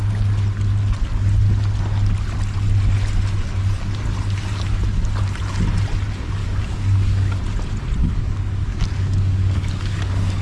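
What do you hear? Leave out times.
Outdoor wind and water noise: a steady low rumble with an even hiss over it, and a few soft thumps.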